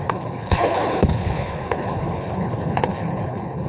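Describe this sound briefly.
Aerial firework shells bursting one after another, each sharp bang trailed by a long rolling echo.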